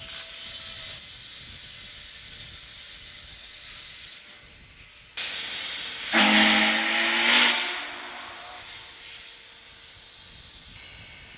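Union Pacific 844's steam whistle: a sudden hiss of steam, then a short, loud whistle blast of several tones together over the hiss for about a second and a half, fading out.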